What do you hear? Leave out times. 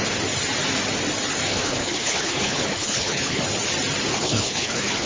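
Two-head weighing and bagging machine running, with granular product rattling through it and pouring into bags as a steady, even rushing hiss.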